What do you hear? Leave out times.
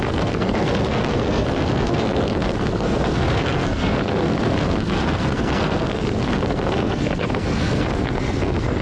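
Steady, loud wind noise buffeting the microphone on a moving motorcycle, a 1982 Yamaha XS400, with the vehicle's running sound blended into it.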